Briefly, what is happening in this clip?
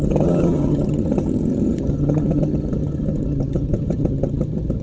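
Two-stroke Yamaha RX motorcycle engine running at low speed, its revs repeatedly rising and falling as the bike is ridden over a rough dirt track.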